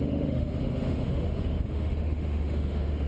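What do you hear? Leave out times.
Ducati Monster 800's air-cooled L-twin engine running under way, with a steady loud note. The engine pitch steps up and down several times as the bike speeds up and eases off.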